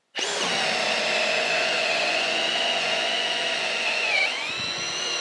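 Hilti SF 6H-A22 cordless drill running at high speed, boring a 1-1/4-inch spade bit through a wooden beam: a steady high-pitched motor whine that starts about half a second in. Near the end the pitch dips briefly and recovers, then the whine cuts off suddenly as the trigger is released.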